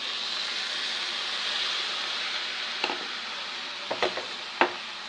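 Sweet lime juice poured into a hot pan of part-cooked basmati rice, sizzling with a steady hiss that slowly dies down. From about two and a half seconds in, a wooden spatula scrapes and knocks against the pan as the rice is stirred.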